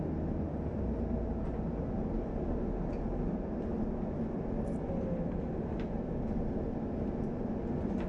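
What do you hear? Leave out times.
Ride noise inside a moving double-decker bus: a steady engine and road rumble, with a faint whine that rises and falls and a few sharp rattles from the body.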